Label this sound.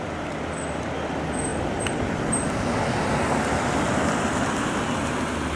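background noise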